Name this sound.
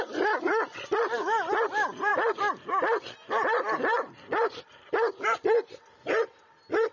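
dog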